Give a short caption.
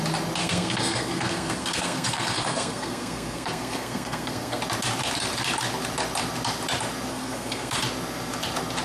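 Typing on a computer keyboard.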